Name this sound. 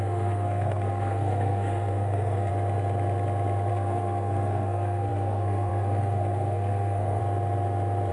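electrical hum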